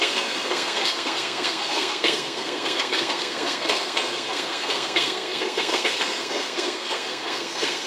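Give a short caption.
Freight train of Koki container flatcars hauled by an EF64 electric locomotive rolling past: a steady rumble of steel wheels on the rails, with clicks as the wheels cross the rail joints.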